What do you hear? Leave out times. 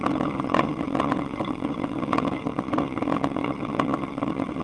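Dune buggy engine idling steadily, with frequent light clicks and rattles.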